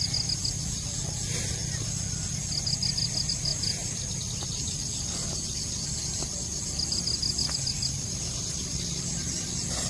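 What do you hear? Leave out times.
Insect chorus.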